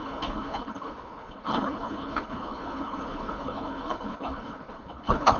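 Steady low background hum with a handful of scattered clicks and knocks; the loudest knock comes about five and a half seconds in.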